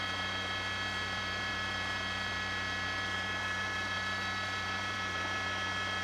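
Steady news-helicopter cabin noise heard through the onboard microphone: an even hiss and low hum with several steady high whining tones.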